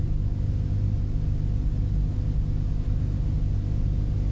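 Steady low hum with an even hiss over it, unchanging throughout: the recording's background noise, with no speech.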